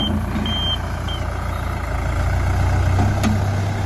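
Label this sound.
reversing vehicle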